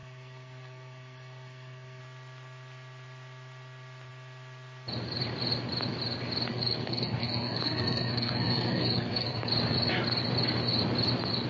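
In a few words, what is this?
crickets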